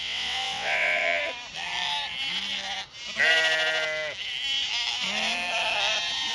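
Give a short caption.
A flock of Zwartbles sheep bleating, many overlapping calls one after another.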